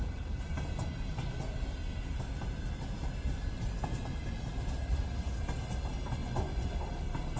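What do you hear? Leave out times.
Open-top freight wagons of a long freight train rolling past at speed: a steady heavy rumble with irregular clicks of the wheels over rail joints and several thin, steady high ringing tones from the wheels and rails.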